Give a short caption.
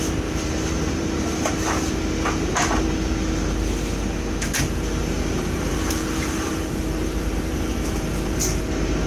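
Steady hum of a window air conditioner, with a few sharp taps and clicks as rulers and drafting tools are handled and set down on the drawing table.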